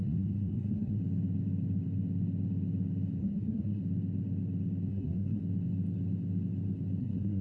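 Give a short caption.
Electric potter's wheel motor running at a steady speed, a constant low hum with several steady tones.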